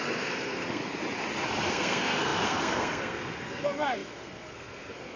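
Small ocean waves washing up a sandy shore, a steady rush of surf that swells to its loudest about halfway through and then eases, with wind buffeting the microphone.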